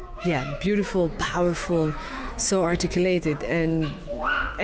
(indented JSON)
{
  "title": "City Library, Hamm, Germany - Learning together as artists in Africa… and now here in Germany…",
  "date": "2014-06-16 16:23:00",
  "description": "Carole talks about her encounter with African women artists in South Africa, Kenya, Zambia, Zimbabwe… learning from each other and from history. She adds the story, of how they got to be at the Children’s Theatre Festival in Hamm now and her fist encounters with young audiences here…\nCarole’s entire footage interview is archived here:",
  "latitude": "51.68",
  "longitude": "7.81",
  "altitude": "66",
  "timezone": "Europe/Berlin"
}